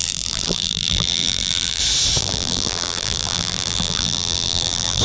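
Zipline trolley pulleys running fast along the steel cable with a steady high whir, over wind buffeting the microphone.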